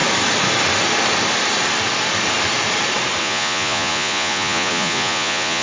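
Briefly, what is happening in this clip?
Steady, even white-noise hiss from a courtroom sidebar masking system, switched on suddenly to keep a bench conference from being heard.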